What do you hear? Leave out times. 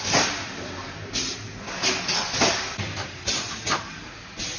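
Pneumatic rebar mesh welding machine at work.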